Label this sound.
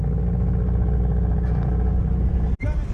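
boat motor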